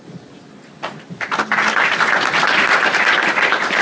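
A room full of people applauding, a dense patter of many hands clapping that starts about a second in after a brief quiet.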